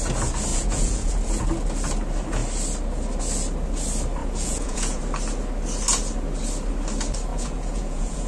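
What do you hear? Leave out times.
Handling noises at a desk: rubbing and rustling with a few light knocks.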